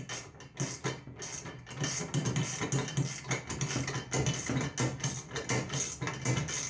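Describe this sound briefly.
Hand ratchet wrench clicking in quick back-and-forth strokes as a nut is run down on a bolt. It comes in several spells with short pauses.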